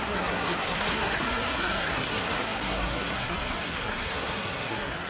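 Road traffic: cars driving past close by, a steady tyre and engine noise that swells a little around the middle.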